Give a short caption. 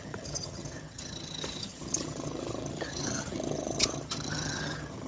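A domestic cat purring close to the microphone.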